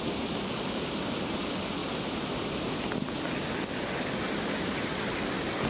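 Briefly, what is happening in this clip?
Waterfall: a steady, even rush of water cascading down close to the microphone.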